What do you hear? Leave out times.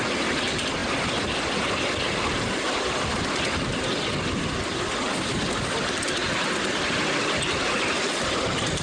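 Miniature railway train hauled by a miniature Intercity 125 locomotive running along the track, a steady loud running noise.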